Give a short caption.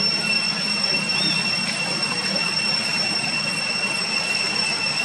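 Insects, likely cicadas, droning in one steady high-pitched tone over a constant hiss, with a couple of faint short chirps.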